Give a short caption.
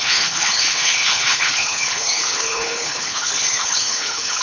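Forest ambience of insects and birds.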